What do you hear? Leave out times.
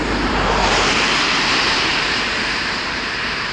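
Cars passing on a wet, slushy road.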